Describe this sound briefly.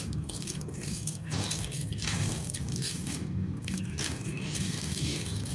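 Fingers mixing and scooping rice wet with gravy on a metal plate.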